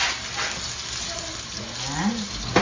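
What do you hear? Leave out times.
Diced onions sizzling in oil in a stone-coated wok, stirred with a wooden spoon.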